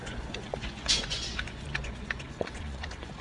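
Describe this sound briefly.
A golden retriever licking whipped cream from a small paper cup: a run of quick, irregular licking clicks.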